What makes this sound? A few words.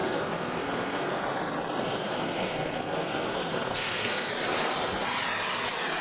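gas torch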